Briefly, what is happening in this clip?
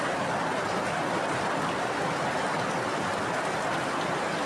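Heavy rain falling steadily.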